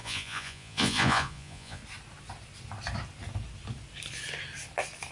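Light handling noises of packaging being unpacked: paper and cardboard rustling with scattered small clicks and taps. The loudest clatter comes about a second in, and a brief papery swish follows near the end.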